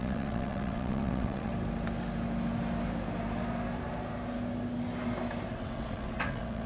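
Sumitomo 265 hydraulic excavator's diesel engine running steadily at working speed, with a few short sharp clanks from the machine.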